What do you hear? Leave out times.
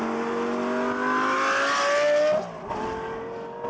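High-performance sports car engines accelerating hard in a run of short clips joined by abrupt cuts, about five cars in turn, each a climbing engine pitch broken by gear changes. The first is a Ferrari 599 GTO's V12 pulling away.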